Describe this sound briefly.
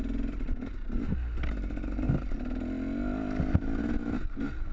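2015 KTM 250 SX two-stroke dirt bike engine, heard from a handlebar-mounted camera, revving up and dropping off again and again as the bike is ridden. Wind rumble on the microphone runs underneath.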